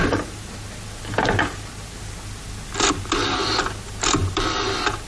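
Desk telephone being handled and dialled: clicks of the handset and cradle, then two short mechanical whirring runs of the dial mechanism about three and four and a half seconds in.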